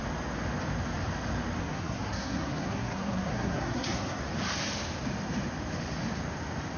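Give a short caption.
Diesel freight locomotive horn sounds a short blast.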